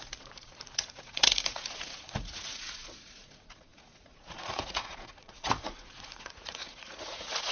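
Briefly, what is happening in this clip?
A cardboard trading-card box being opened by hand and a foil card pack crinkled and torn open: irregular bursts of crinkling and tearing.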